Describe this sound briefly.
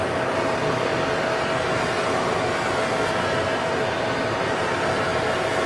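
Gas torch flame hissing steadily as it preheats an aluminium plate to 150–200 °C before electrode welding, with a thin steady high tone running underneath.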